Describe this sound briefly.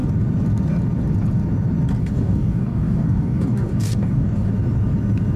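Steady cabin noise inside an Airbus A340-300 descending on approach: a loud, even low rumble of the four CFM56 engines and airflow.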